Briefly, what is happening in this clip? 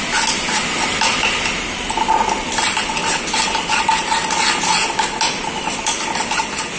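Glass stirring rod clinking and scraping against a glass beaker while glucose is stirred for dehydration, the mixture darkening to brown.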